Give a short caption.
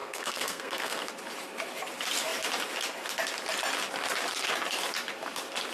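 Disposable plastic piping bag full of butter cookie dough crinkling in irregular bursts as it is handled and pressed by hand to push the dough toward the metal nozzle.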